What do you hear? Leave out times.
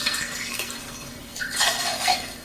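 Vodka poured from a bottle into a copper jigger and tipped into a copper cocktail shaker tin, splashing in two stretches.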